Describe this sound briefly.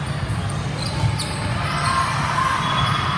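Echoing din of an indoor volleyball hall: balls struck and bouncing, scattered short high squeaks, and distant voices over a steady low hum.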